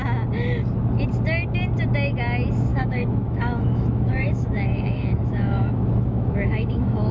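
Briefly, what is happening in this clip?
Steady road and engine noise inside a moving car's cabin, a low even drone that runs under a woman talking.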